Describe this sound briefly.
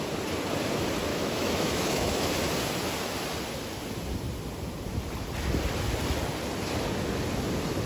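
Heavy hurricane-swell surf breaking and washing in, with wind buffeting the microphone. The sound changes abruptly a few times.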